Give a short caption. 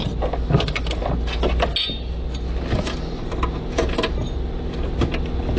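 Irregular clicks, knocks and plastic rattles of wiring-harness plugs being handled and pushed back onto a Tesla Model S media control unit (MCU), over a steady low hum.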